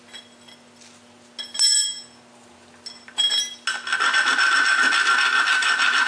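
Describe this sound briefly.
A hand file rasps over the steel motor shaft of a Chamberlain-made garage door opener, filing down the burrs that the collar set screws raised so the new motor bearing is not gouged.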